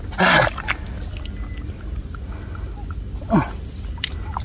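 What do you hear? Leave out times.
Hands digging in wet mud and muddy water at a field-crab burrow, soft squelching and sloshing.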